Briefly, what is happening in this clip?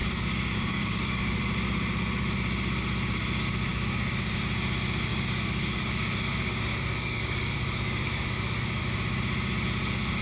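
Single-engine bush plane's piston engine and propeller running at a steady, unchanging drone, heard from inside the cockpit.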